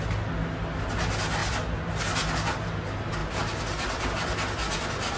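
A small white pad wetted with acetone rubbed quickly back and forth over textured silk wallpaper to scrub out an oily stain: a faint, rapid scratchy scrubbing that starts about a second in.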